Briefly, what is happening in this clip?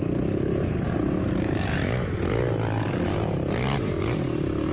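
Racing vehicle's engine running hard, heard onboard, its pitch rising and falling again and again as it accelerates and backs off.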